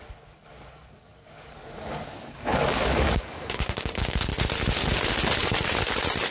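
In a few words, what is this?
firecrackers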